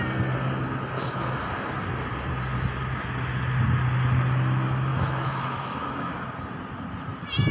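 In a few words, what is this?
cat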